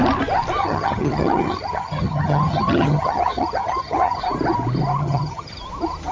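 A herd of zebras giving many overlapping short yelping calls, over a regular high chirp repeating about twice a second, with low grunts now and then.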